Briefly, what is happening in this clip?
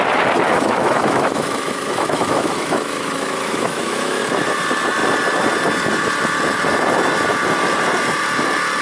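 Small engine on an electrofishing boat running steadily, with a thin steady whine through it.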